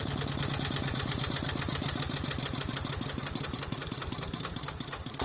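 Kubota RT125 DI single-cylinder diesel engine running with its steady knocking beat. It slows and quietens over about five seconds as the throttle lever is eased back, then jumps back up to a loud, fast run near the end as the throttle is opened again.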